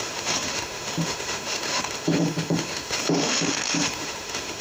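Marker pen writing on a whiteboard: faint short scratching strokes, a cluster about two to four seconds in and one more near the end, in a small room.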